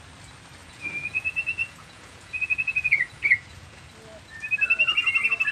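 Nias white-rumped shama (murai batu) singing: a short burst of rapid repeated notes about a second in, another that drops in pitch at its end near three seconds, then a longer fast trill with lower notes woven in from about halfway on.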